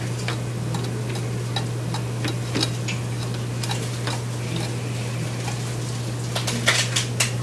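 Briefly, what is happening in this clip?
Northern cardinal pecking on a sliding glass door: scattered faint taps.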